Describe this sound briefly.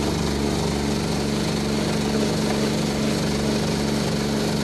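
Electric feed grinder (crusher) running steadily while eggshells are fed into its hopper.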